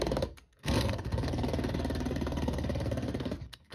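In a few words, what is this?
cordless drill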